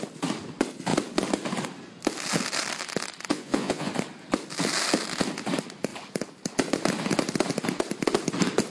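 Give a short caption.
Aerial fireworks bursting close overhead: a dense run of sharp pops and bangs.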